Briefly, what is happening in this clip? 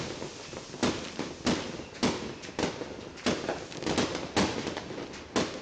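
Fireworks going off in a dense, continuous barrage.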